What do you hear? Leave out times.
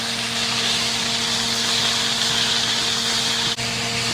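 Beef cubes sizzling in a hot stainless-steel pan while being stirred.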